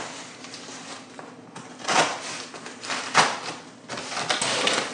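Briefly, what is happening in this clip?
Large cardboard box holding a full-length mirror being opened and handled: irregular scraping and rustling of cardboard.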